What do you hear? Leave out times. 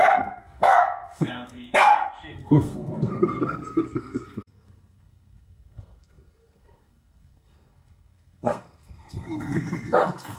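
A small dog barking repeatedly in quick, sharp runs at a toy dog it does not want in the house.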